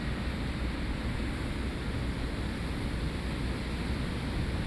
頭城鎮大坑里, Yilan County - Streams to the sea
Streams to the sea, Sound of the waves
Sony PCM D50+ Soundman OKM II